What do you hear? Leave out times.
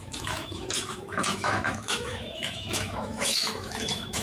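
Close mouth sounds of people eating rice and fish with their hands: irregular wet chewing and lip-smacking clicks, with some soft scraping of fingers mixing rice on plates.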